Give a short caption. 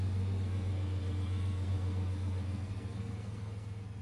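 Rebuilt 4.3-litre Vortec V6 engine running steadily just after starting.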